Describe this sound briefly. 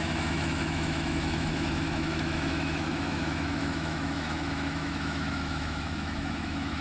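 Rice combine harvester running steadily while it cuts and threshes, a constant engine hum with a higher whine over it.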